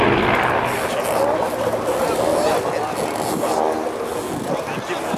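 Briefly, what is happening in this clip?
Grumman F7F Tigercat's twin Pratt & Whitney R-2800 radial engines at takeoff power, a deep rumble on the takeoff roll.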